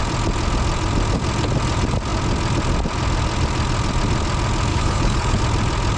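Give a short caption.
John Deere 2940's six-cylinder diesel engine idling steadily.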